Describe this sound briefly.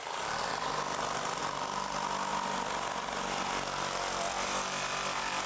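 A few faint knocks.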